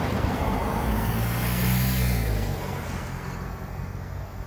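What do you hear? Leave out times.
A Land Rover Defender drives past close by.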